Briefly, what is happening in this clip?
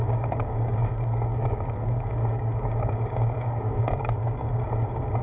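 Steady wind and rolling noise from a bicycle ride on asphalt, picked up by a handlebar-mounted GoPro Hero 4: a continuous low rumble with no breaks.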